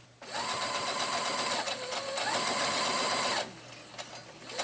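Brother electric sewing machine stitching a seam in quilt pieces: its motor runs for about three seconds, slowing briefly about two seconds in, then stops and starts up again near the end.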